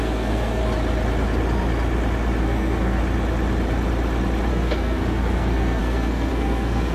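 Diesel engine of heavy machinery idling steadily.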